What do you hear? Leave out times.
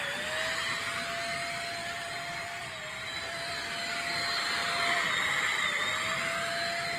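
Multipro ESP-800JY electric spray gun running, its motor giving a steady high whine over the hiss of air and duco paint spraying from the nozzle. The whine dips briefly in pitch several times, and the hiss swells and fades as the gun sweeps along the metal railing.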